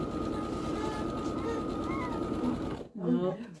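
Brother electric sewing machine running steadily, stitching a scant quarter-inch seam through fabric, then stopping abruptly about three seconds in.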